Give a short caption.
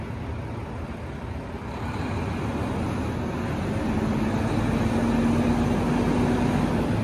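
2009 Volvo VNM semi tractor's 10.8-litre Volvo D11 diesel running as the truck drives.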